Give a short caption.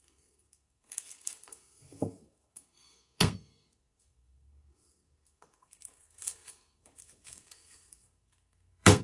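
Claw hammer driving a nail through a small wooden pad into a plank's epoxy-glued scarf joint, pinning the boards so the joint can't slide. A few light taps and one sharp blow.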